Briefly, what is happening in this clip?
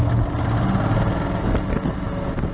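Honda X-ADV's parallel-twin engine running steadily at cruising speed while ridden, with wind buffeting the microphone.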